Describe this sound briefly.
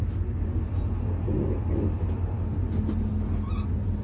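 PAZ-320302 bus heard from inside: the engine's steady low drone and road noise as the bus slows toward a stop.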